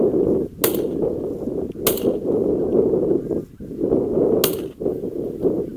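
Wind buffeting the microphone in a steady low rumble, broken by three sharp cracks about a second, two seconds and four and a half seconds in.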